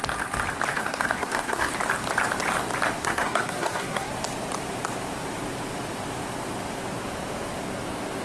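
Scattered clapping and cheering from a crowd, dying away about four and a half seconds in and leaving a steady hiss.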